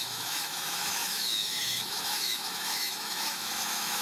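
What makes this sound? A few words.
angle grinder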